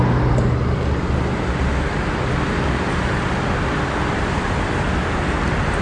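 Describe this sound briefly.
Steady road traffic noise.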